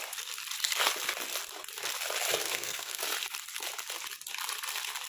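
Clear plastic wrapping crinkling and rustling as a packaged set of bangles is unwrapped by hand: a soft, irregular crackle.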